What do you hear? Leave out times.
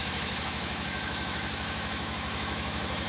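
Large sawmill band saw running steadily while ripping a thick wooden plank fed by hand through the blade: a continuous high whine over a low motor hum.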